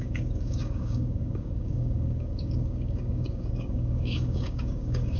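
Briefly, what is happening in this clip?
Close-up chewing and biting into a fried fish sandwich, with scattered crunchy clicks from the fried coating, over a steady low hum.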